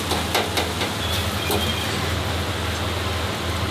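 Chicken necks frying in a commercial deep fryer, the oil bubbling and sizzling with a few sharp crackles in the first couple of seconds. Under it runs a steady, loud low machine hum.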